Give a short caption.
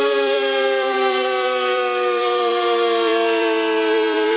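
Sentry 40V2T dual-tone electromechanical tornado siren sounding its steady Alert signal. Its two-note wail slides down in pitch as it winds down.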